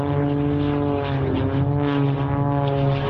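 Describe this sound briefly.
Single-engine aerobatic propeller plane, Rob Holland's MXS-RH, running loud as it flies the display.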